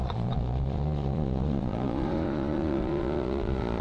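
Ram TRX's supercharged 6.2-litre Hemi V8 through a Corsa Extreme exhaust, accelerating. The engine note climbs in pitch from about a second in and then holds high and steady.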